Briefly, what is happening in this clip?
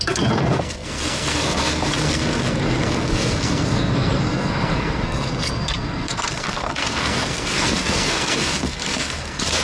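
Rubbish being sorted by hand in a bin liner: plastic bags and packaging rustling and crinkling, with repeated clinks and knocks of glass bottles and containers against each other.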